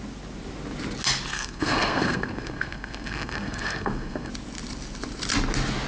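Metal tweezers clicking and paper rustling as a sticker is peeled back up off a planner page. There is one sharp click about a second in and another near the end, with light rustling between them.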